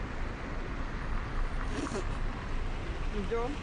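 City street traffic noise: a steady low rumble of passing cars, with a brief faint voice about three and a half seconds in.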